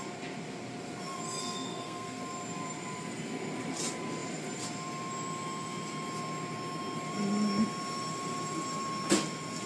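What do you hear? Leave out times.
Automatic car wash tunnel machinery running.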